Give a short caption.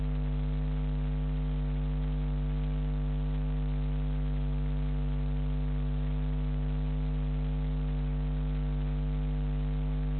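Steady electrical mains hum, a low buzz with a stack of overtones and a faint hiss behind it, unchanging throughout.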